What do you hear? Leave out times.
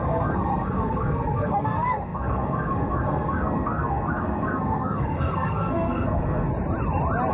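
Muddy floodwater rushing in a loud, steady torrent, with a wailing tone rising and falling quickly over and over above it.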